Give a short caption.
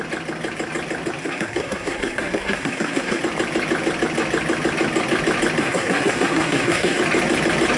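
Water-cooled Stirling hot-air engine running steadily, its flywheel and linkage making an even, rapid mechanical beat that grows steadily louder.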